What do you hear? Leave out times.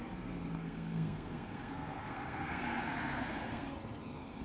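Motor vehicle running on the nearby road, a steady low drone that shifts slightly in pitch.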